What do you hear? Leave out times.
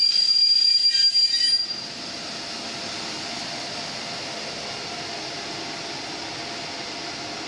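Passenger train hauled by a ČD class 163 'Pershing' electric locomotive running into a station. The sound of the train grows as it approaches.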